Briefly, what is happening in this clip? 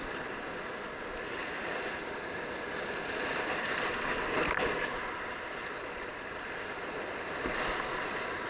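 Whitewater rapids rushing around a kayak, a steady noise that swells and eases as the boat moves through the waves. Two sharp knocks, far apart, stand out above the water.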